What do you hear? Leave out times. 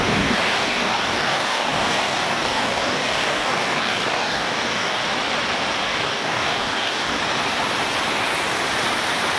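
Floodwater pouring over a concrete dam spillway: a steady rush of falling and churning water.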